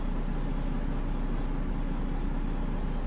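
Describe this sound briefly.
MAN NL202 city bus's D08 diesel engine running steadily, heard from inside the bus, with a few light clicks and rattles.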